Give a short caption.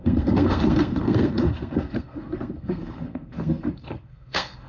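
Rummaging through a plastic storage drawer.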